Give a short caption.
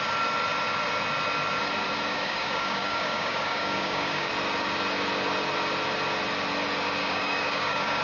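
Peanut butter colloid mill running in recirculating mode, its electric motor and grinder giving a steady mechanical hum with a thin high whine.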